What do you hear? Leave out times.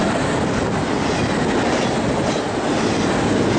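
A BNSF intermodal freight train of double-stack container cars and trailer flatcars rolling past close by. Its steel wheels make a steady clatter over the rails, with faint high wheel squeals now and then.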